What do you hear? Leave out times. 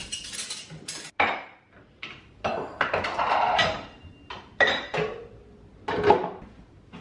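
Dishes, glasses and cutlery clinking and clattering as crockery is handled at an open dishwasher and set down on a stone kitchen worktop, in a series of separate knocks and clinks.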